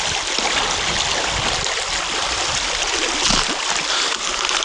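Steady rush of shallow river water. About three seconds in comes a single sharp thump, the loudest sound, followed by a smaller click a second later.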